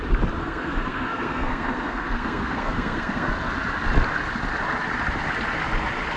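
Wind rumbling on the microphone of a walking camera, with soft thuds roughly once a second from footsteps on a dirt path.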